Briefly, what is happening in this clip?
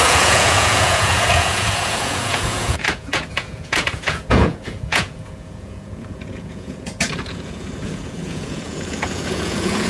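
Model InterCity 125 train running on the layout's track.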